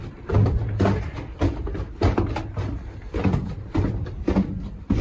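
Footsteps on the dirt and loose rock floor of a mine tunnel, a steady walking pace of about two steps a second.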